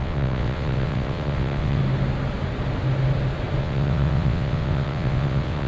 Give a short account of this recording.
noise of servers and aircons in data center. international exchange point for internet traffic.